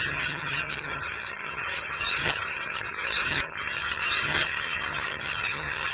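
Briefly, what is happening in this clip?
Small electric motor of a miniature cement mixer running steadily, turning the gear-ringed drum with a continuous whir. Short knocks come now and then.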